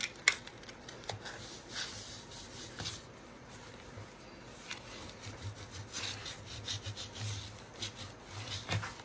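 Hands and a small burnishing tool rubbing and smoothing paper and vellum down onto tape, with scattered light taps and rustles.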